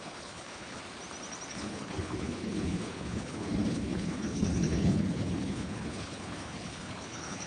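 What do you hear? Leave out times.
Thunder rumbling.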